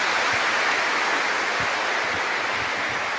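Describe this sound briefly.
Large audience applauding.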